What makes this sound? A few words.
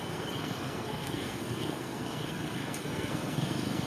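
outdoor ambience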